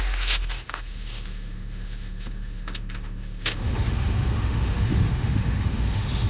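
Pickup truck engine idling with a steady low hum and a few small clicks. About three seconds in, the cab's heater fan is switched on and a louder rush of air from the vents comes in and keeps going.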